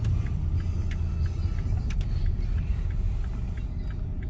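Steady low rumble of a car driving on a wet road, heard from inside the cabin, with a light regular ticking about three times a second.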